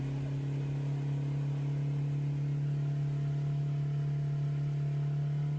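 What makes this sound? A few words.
boat engine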